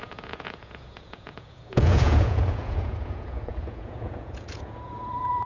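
Aerial firework shells: a rapid crackling, then one loud boom about one and a half seconds in from a shell bursting overhead, dying away in a long rumbling echo. Near the end a steady whistle swells and stops suddenly.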